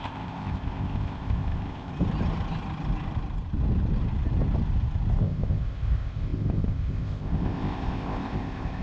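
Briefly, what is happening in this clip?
A camper vehicle running on the road.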